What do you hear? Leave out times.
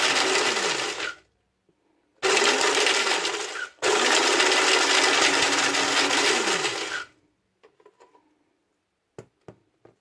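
Personal single-serve blender pulsed in four runs.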